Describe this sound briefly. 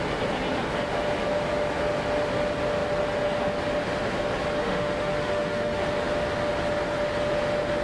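Gas-fired crucible furnace running at full fire: a loud, steady rushing noise from the burner and its blower, with a constant mid-pitched hum.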